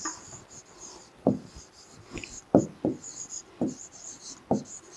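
Handwriting on the glass of an interactive touchscreen board: faint scratchy strokes with a soft tap about once a second as each stroke lands.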